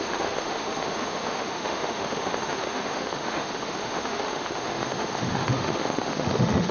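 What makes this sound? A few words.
rain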